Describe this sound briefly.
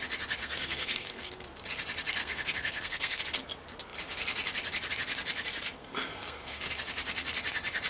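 Hand-drill friction fire: a 22 cm dense-flowered mullein spindle spun between the palms in a linden hearth board, making a dry rasping grind.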